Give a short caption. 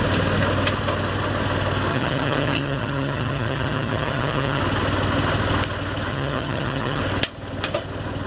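Small narrow-gauge diesel shunting locomotive running steadily as it moves along the track.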